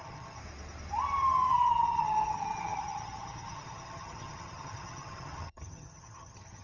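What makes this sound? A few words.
siren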